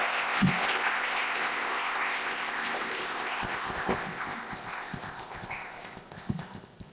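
Audience applauding, dying away over about six seconds, with a couple of short knocks.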